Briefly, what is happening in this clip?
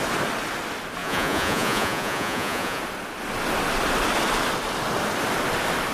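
Rushing water.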